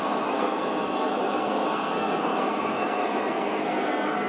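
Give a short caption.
Radio-controlled model Caterpillar bulldozer and six-wheel truck working through mud: a steady engine-like drone, with a motor whine that falls and rises again a few times as they pull.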